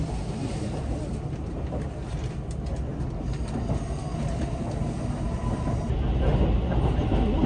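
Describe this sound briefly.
JR Central 373 series electric express train running, heard from inside the passenger car.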